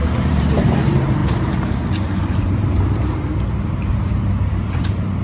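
A low, steady engine drone, with a few faint clicks over it.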